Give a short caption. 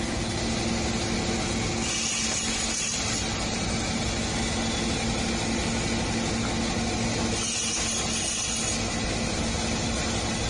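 XFP-6580 fully automatic bandsaw running steadily with a low hum as it slices frozen pet-food rolls into discs.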